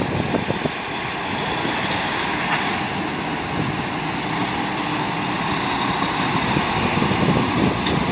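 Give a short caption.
Heavy box truck driving slowly past, its diesel engine running and growing louder as it comes alongside.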